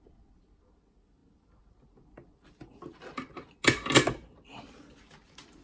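Small handling noises at a soldering bench: a few light clicks, then two sharp knocks close together about three and a half seconds in, followed by a brief hiss.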